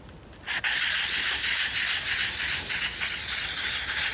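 Steel knife edge rubbed over wet-and-dry sandpaper on a sharpening block, a steady run of quick scratchy sanding strokes that starts about half a second in and stops suddenly at the end.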